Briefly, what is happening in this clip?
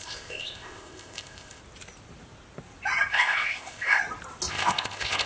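A few short falling bird chirps.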